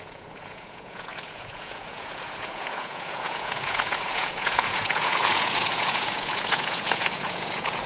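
Tyres of a Mercedes GLK 250 BlueTEC SUV crunching and crackling over loose dirt and stones as it drives past close by. The sound grows louder as the vehicle approaches and is loudest about five seconds in.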